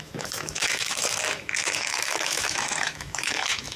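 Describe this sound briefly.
Plastic M&M's candy bag crinkling in a hand, in several bursts with short pauses between.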